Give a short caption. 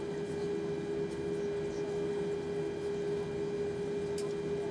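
Airliner cabin noise in an Airbus A340-600 after landing: a steady loud hum with one strong held tone and fainter higher tones, with scattered light clicks and knocks.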